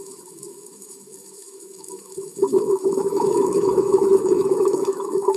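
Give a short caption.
Scuba breathing through a regulator, heard underwater.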